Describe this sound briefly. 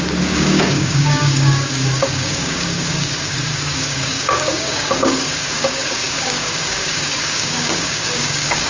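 Chopped raw onions frying in hot oil in a non-stick wok, sizzling steadily while a wooden spatula stirs them, with a few louder scrapes and knocks against the pan.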